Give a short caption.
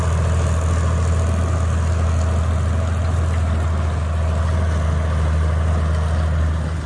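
Diesel engine of a County four-wheel-drive tractor working under load while pulling a plough, a steady low hum.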